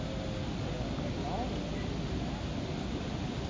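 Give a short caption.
Steady rush of river water pouring through a sluice gate on a weir, with faint voices in the distance.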